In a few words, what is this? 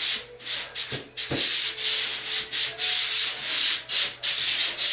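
pole sander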